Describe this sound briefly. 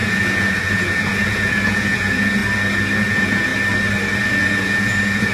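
Monsieur Cuisine (Lidl SilverCrest) food processor's motor running steadily at speed 5, its blade mixing frozen strawberries with sugar and cream into ice cream. A constant high whine sits over a low hum.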